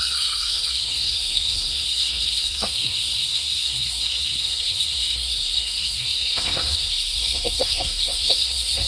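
Steady high-pitched drone of an evening insect chorus of crickets. A string of faint short sounds comes in the second half.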